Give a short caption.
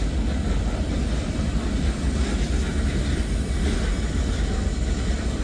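Freight cars of a Norfolk Southern manifest train rolling past at close range: a steady, loud low rumble of steel wheels on the rails, with scattered clicks and rattles from the cars.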